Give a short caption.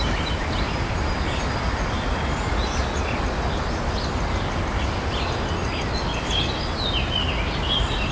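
Outdoor ambience.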